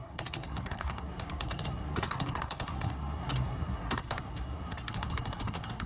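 Typing on a laptop keyboard: quick runs of key clicks broken by short pauses, over a low steady hum.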